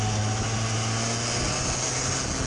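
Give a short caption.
IAME Cadet kart's 60cc two-stroke engine at racing speed, heard close up from onboard. Its note climbs slowly along the straights and drops sharply under braking for the corners, several times over.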